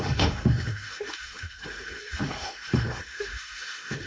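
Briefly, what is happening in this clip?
Water lapping and slapping against a small boat's hull.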